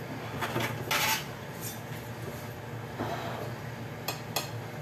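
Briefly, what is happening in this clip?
Metal kitchen tongs clinking and scraping against a plate and a glass baking dish while salmon fillets are picked up and set down: a handful of short clinks.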